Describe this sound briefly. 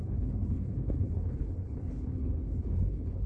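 Car driving along a road: a steady low engine and tyre rumble.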